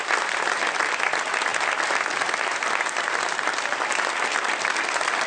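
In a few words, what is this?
applause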